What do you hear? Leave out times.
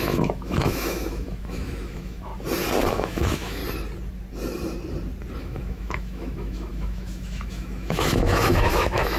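Beagle chewing and tugging at a rubber bone toy, in several short bursts with quieter stretches between.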